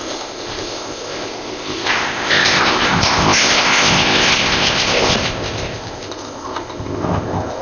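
Sectional garage door closing, its rollers rattling down the metal tracks: a clattering rumble that builds about two seconds in and eases off after about five seconds as the door comes down.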